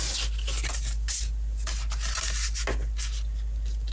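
Sheet of scrapbook paper being handled and slid across a cutting mat and notebook: soft, scattered paper brushes and rustles, over a low steady hum.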